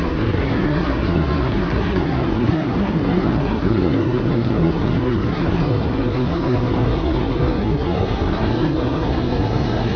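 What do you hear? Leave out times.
Kawasaki ZXR750 inline-four race engine running hard at high revs, under heavy wind rush on the helmet camera.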